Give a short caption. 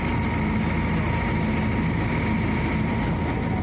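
A passenger ferry boat's engine running steadily under way: a loud, even drone with a deep hum and a few steady tones above it.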